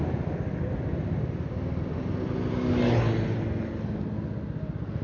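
Road traffic passing close by, with one vehicle swelling up and fading away about three seconds in, over a low steady engine hum.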